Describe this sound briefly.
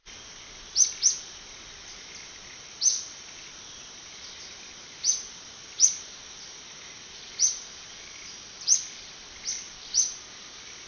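Outdoor ambience of a steady high insect drone.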